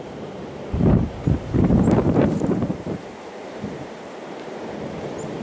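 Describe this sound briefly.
Wind blowing through a snowstorm.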